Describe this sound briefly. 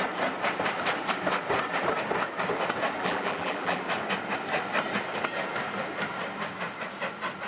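Ivatt Class 2MT steam locomotive no. 46512 working, its two-cylinder exhaust a fast, even beat of chuffs over steam hiss.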